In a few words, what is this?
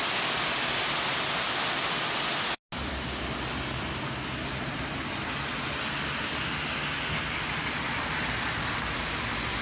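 hailstorm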